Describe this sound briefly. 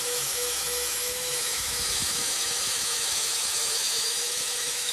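Makita cordless drill turning a short wood auger bit, boring through a timber stud.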